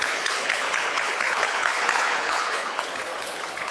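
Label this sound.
applause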